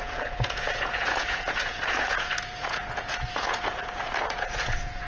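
Irregular small clicks, taps and rustles of hands handling small model pieces on a cutting mat, over a faint steady tone.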